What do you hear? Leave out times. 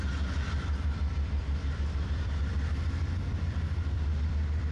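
CSX freight train's diesel-electric locomotives approaching slowly, a steady deep engine rumble with a rapid throbbing pulse.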